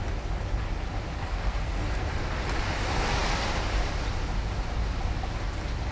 from/behind window, Mladinska, Maribor, Slovenia - night rain, june